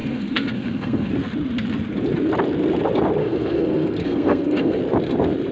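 Wind buffeting the microphone of a moving vehicle on the road, a steady low rush, with scattered short knocks.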